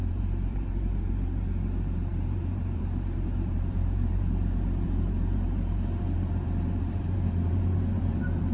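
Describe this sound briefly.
Diesel engines of a Class 175 diesel multiple unit running with a steady low hum at the platform.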